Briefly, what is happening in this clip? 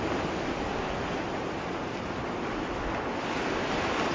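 Sea surf.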